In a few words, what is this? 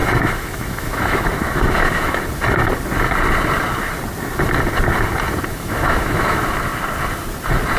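skis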